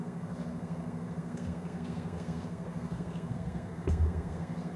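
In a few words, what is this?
room tone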